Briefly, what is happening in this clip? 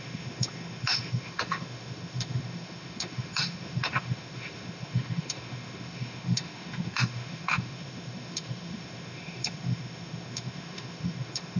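Computer mouse button clicking.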